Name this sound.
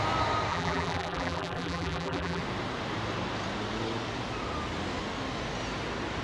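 traffic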